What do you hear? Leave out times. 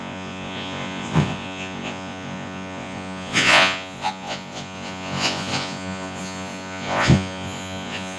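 A small 12-volt lead-acid battery's plastic case being handled and shifted about on a hard table top: scattered knocks and clicks.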